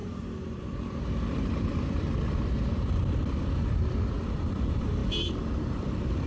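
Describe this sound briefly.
Motorcycle ride at speed: heavy wind rumble on a helmet-mounted microphone over the bike's engine and surrounding traffic.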